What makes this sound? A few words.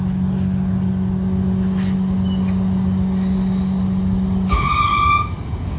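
ferry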